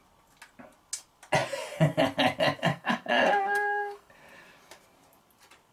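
A man laughing: a run of quick voiced pulses for about two and a half seconds, ending on a held higher note, after a few faint clicks.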